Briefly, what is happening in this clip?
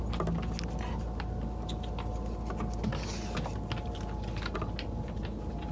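Small rocks clicking and tapping against each other and on a wooden tabletop as a hand shifts and stacks them, a string of light irregular clicks with a couple of sharper knocks.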